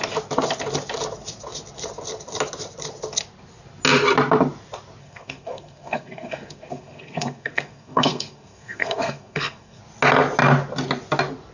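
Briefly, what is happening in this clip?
Small plastic power-tool trigger switches and parts being handled and set down on a wooden board: irregular clicks, clacks and rustling.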